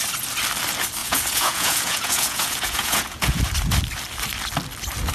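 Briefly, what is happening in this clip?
Parchment paper and aluminium foil crinkling and crumpling as a smoked turkey leg is wrapped up by hand.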